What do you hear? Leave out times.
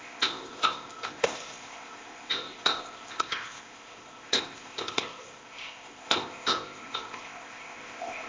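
Metal spatula and ladle clanging and scraping against a wok as noodles are stir-fried, in quick irregular clusters of sharp clacks over a steady hiss.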